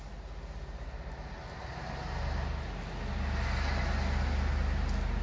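Low, steady droning rumble that swells louder from about one and a half seconds in, with a hiss that rises to a peak around the middle and eases off: a drone laid over the footage, not a sound made by anything in the picture.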